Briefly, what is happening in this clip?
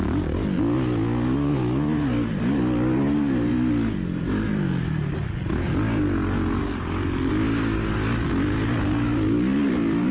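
Motocross dirt bike engine being ridden hard, revving up and down over and over, its pitch rising and falling with the throttle and gear changes.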